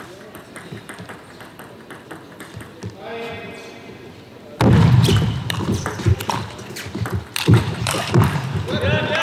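Table tennis hall: faint clicks for about five seconds, then a sudden loud outburst of voices, with a few sharp knocks in the last few seconds.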